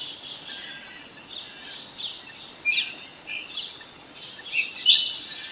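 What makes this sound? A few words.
songbird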